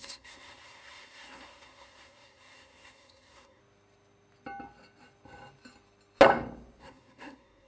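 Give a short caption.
Cloth and hand rubbing and scrubbing over a steel broad axe head and a wooden workbench in uneven bursts of strokes.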